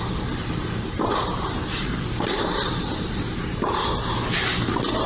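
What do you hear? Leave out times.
A tennis rally.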